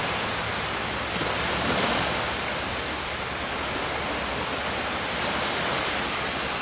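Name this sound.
wind and water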